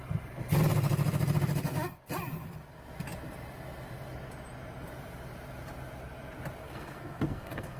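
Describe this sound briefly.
Inside the cab of a 2015 Ford F-150, its 3.5-litre V6 engine running.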